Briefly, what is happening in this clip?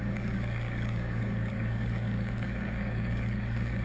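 John Deere D140 lawn tractor engine running steadily at one speed, heard close up, while it drives its snowblower attachment.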